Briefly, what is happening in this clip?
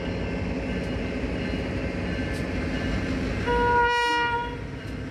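Union Pacific diesel locomotives rumbling past, pushing a Jordan spreader snowplow.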